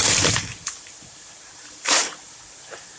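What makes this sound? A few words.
plastic bag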